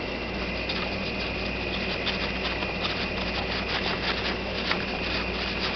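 Knife cutting into a largemouth bass behind the gill plate: a run of small, irregular crackling clicks as the blade works through flesh and bone, over a steady faint hum.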